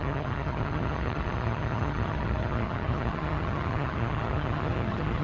cologne, deutz, station, conveyer belt
sound of a conveyer belt parallel to the stairs that lead to the rail tracks
soundmap d - social ambiences and topographic field recordings